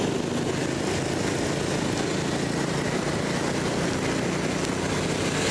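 Steady, loud ride noise from a Honda motor scooter moving along a city road: wind rushing over the microphone, mixed with engine and road noise. The noise stays even throughout.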